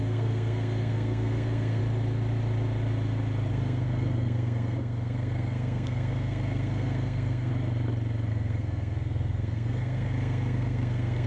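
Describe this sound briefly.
Yamaha Bear Tracker 250 quad's air-cooled single-cylinder four-stroke engine running steadily under way on a gravel track.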